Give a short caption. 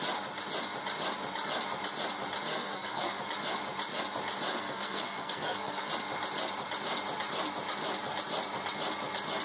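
Old Ruston Hornsby stationary diesel engine running steadily, with a rapid, even mechanical clatter from its moving parts.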